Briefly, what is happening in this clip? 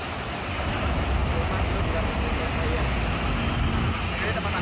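Steady road-traffic noise of cars and motorcycles passing on a busy multi-lane road.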